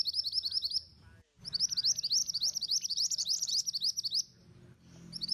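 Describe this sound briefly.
A mantenan kuning songbird singing a fast rolling trill (ngerol).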